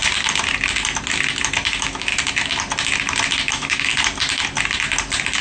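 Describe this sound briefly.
Steady fast typing on a TGR Jane v2 CE mechanical keyboard fitted with lubed and filmed vintage Cherry MX Brown switches, an FR4 half plate and black PPS keycaps. A few single key clicks come first.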